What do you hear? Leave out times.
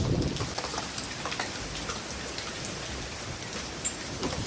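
Cyclone storm: a steady hiss of rain and wind, peppered with sharp drop-like ticks.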